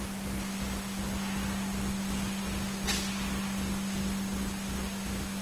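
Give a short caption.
A faint, steady low hum on one unchanging pitch over soft background noise.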